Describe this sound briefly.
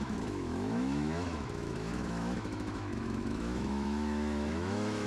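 KTM 300 two-stroke dirt bike engine revving up and down repeatedly as it is ridden along the trail.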